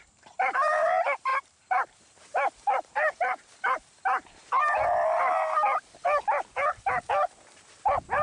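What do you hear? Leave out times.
Beagles baying while running a rabbit's scent trail: quick short chop barks mixed with several longer, drawn-out bawls.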